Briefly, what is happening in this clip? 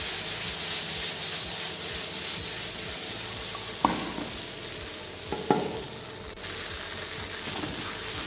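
Noodles stir-frying on high heat in a non-stick pan, sizzling steadily as a wooden spoon stirs and tosses them.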